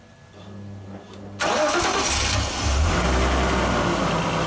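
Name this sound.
car engine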